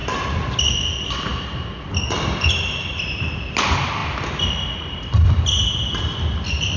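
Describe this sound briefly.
Badminton rally: sharp racket strikes on the shuttlecock, ringing in a large hall, with frequent short high shoe squeaks on the court floor as the players move.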